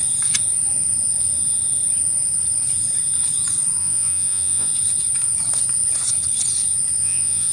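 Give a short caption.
Steady high-pitched insect drone.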